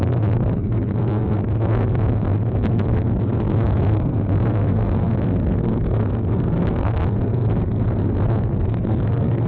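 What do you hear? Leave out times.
Loud, steady low rumble of wind buffeting and tyre noise on a bike-mounted camera's microphone while a mountain bike rolls along a dirt road.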